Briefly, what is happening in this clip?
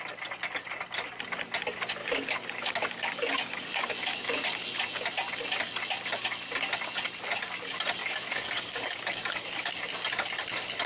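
Clock ticking in a rapid, even rhythm, over a faint steady low hum.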